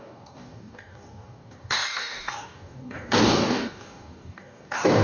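Table tennis rally: a celluloid-type ball clicking off bats and the table, then three harder hits about a second and a half apart that ring briefly in the hall.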